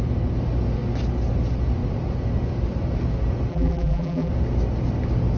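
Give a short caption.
A steady low rumbling hum with a few faint clicks.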